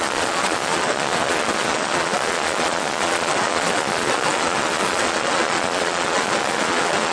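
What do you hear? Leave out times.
Small waterfall, white water rushing over and between boulders in a steady, even roar with no breaks.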